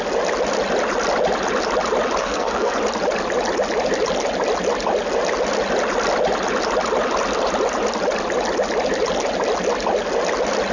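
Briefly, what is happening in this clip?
Water bubbling and fizzing steadily, a dense crackle of tiny bubbles.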